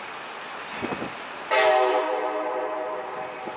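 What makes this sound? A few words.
train horn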